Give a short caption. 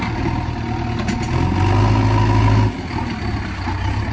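Diesel engine of a JCB backhoe loader running as the machine drives over a rough field track.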